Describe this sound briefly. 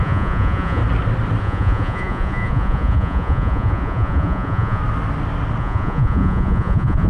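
An SUV driving slowly through a parking lot, its engine and tyres making a steady low rumble over the hum of traffic.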